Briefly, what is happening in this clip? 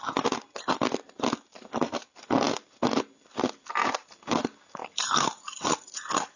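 Hard clear ice being bitten and chewed close to a clip-on microphone.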